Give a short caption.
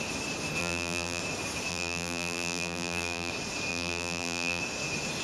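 Bounty Hunter yoyo spinning on its string.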